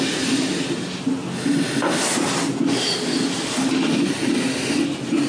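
Soft rubbing and handling noises from a steel taper plug gauge being handled for a blue-marking check of a freshly ground ER40 collet taper, with one light click about two seconds in.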